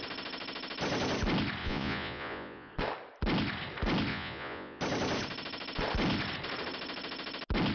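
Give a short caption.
Automatic gunfire: long, loud bursts of rapid shots, nearly continuous.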